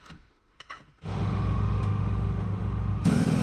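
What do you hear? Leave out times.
Light clicks and clanks of a hand wrench on tractor wheel hub bolts.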